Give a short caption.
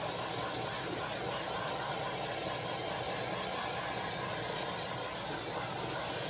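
Handheld gas blowtorch burning with a steady, loud rushing hiss, its flame played over chicken on a steel griddle.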